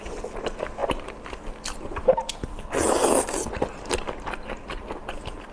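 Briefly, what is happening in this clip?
Close-up mukbang eating sounds.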